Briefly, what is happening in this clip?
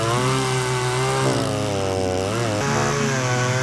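Husqvarna two-stroke chainsaw cutting through a thick log. The engine runs without a break, its pitch rising and falling repeatedly as the chain bites into the wood and frees up again.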